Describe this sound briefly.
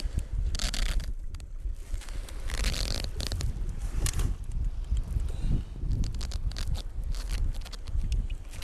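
Scraping, rustling and clicking as hands and pliers work a hook out of a small wrasse held in a landing net, over a steady low wind rumble on the microphone.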